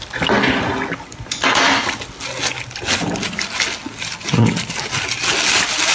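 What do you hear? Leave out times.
Thin plastic bag crinkling and rustling in irregular bursts as it is untied and opened by hand, with a few light clinks of dishes or cutlery on the table.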